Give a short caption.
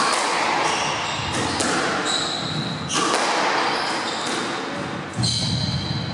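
Squash rally.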